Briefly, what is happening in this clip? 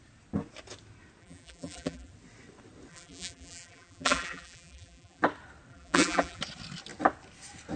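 Axe splitting firewood on a wooden chopping-block stump.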